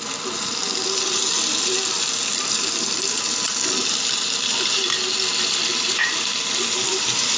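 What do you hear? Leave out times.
Raw shrimp, squid and shellfish sizzling in a nonstick frying pan of fried red curry paste while being stir-fried with a silicone spatula.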